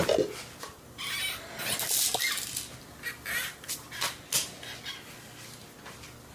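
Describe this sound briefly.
Baby's hands knocking and spinning a plastic spinning-wheel toy on a high-chair tray.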